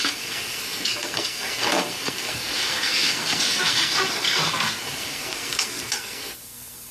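Bedclothes and a blanket rustling as two people shift and settle into bed, with a few sharp clicks. The rustling cuts off suddenly near the end, leaving a faint low hum.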